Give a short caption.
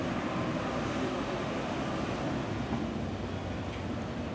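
A steady low motor drone with a constant hum over a haze of water and wind noise, holding even throughout with no clear changes.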